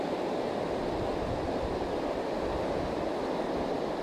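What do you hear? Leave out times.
Steady rush of a shallow river riffle, fast water pouring in small white rapids over a rock ledge.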